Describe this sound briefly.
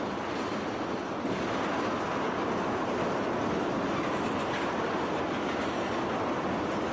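Long train of tank cars rolling past close by: a steady loud rumble of steel wheels on rail.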